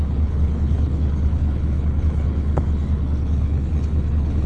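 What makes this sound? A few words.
car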